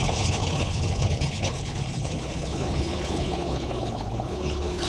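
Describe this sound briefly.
Stand-on mini skid steer running as its one-yard bucket digs into a gravel pile and lifts.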